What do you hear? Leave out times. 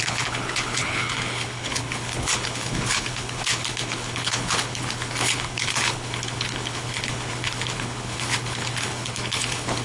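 A well-greased standard Rubik's Cube's plastic layers clicking as they are turned quickly by hand, in uneven runs of sharp clicks, over a low steady hum.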